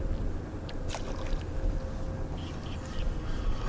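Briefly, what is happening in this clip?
Wind rumbling on the microphone on open water.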